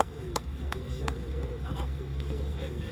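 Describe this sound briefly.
Distant shouts of players on a football pitch.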